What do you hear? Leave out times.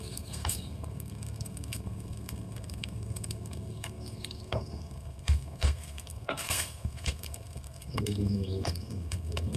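Firewood burning in a firebox, crackling and popping with scattered small snaps.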